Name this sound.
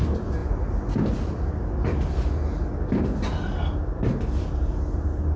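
footsteps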